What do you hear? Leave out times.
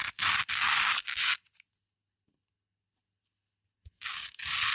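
Hook-and-loop (velcro) hook tape rubbed and scratched against loop tape in rapid repeated strokes, a crisp, crunchy scratching.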